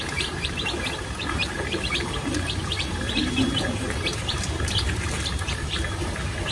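A small brood of young chicks peeping continually as they feed: many short, high cheeps, several a second, from several birds at once.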